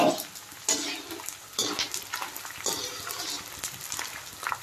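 Pieces of gond (edible gum) sizzling as they fry and puff in hot ghee in a metal kadai. A wire-mesh skimmer stirs them, clinking and scraping against the pan about once a second.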